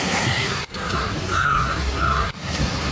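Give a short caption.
Steady outdoor background hiss broken by a few abrupt cuts.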